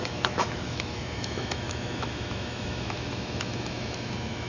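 Steady electrical mains hum, with a few sharp clicks and taps, the strongest about half a second in.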